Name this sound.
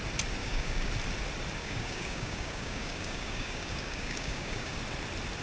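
stream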